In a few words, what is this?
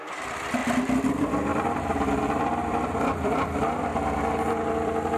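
motorcycle engine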